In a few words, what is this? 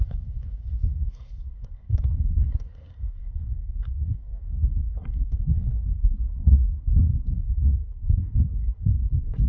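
wind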